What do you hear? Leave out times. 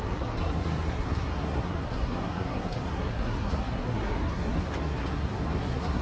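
Steady city street traffic noise, a low rumble of passing cars, with a faint regular ticking in the background.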